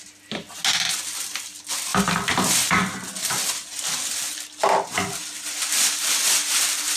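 Clear plastic wrapping crinkling and rustling as a metal wire dish rack is pulled out of it. The rack clanks and rattles a few times, the loudest knock about four and a half seconds in.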